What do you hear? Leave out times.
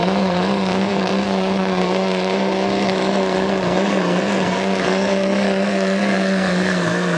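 Dodge Ram pickup's Cummins inline-six diesel pulling a weight-transfer sled under full load.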